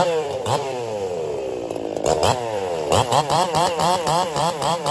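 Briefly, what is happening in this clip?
Brisco-built Echo CS-4910 two-stroke chainsaw running at a steady speed.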